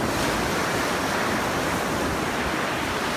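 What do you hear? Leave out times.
Lake Superior surf.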